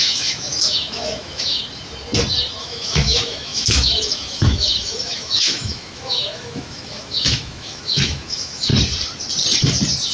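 Bare feet landing on a tiled floor in irregular thumps, about one a second, as children hop and step along a row of shoes. Short high bird chirps sound throughout.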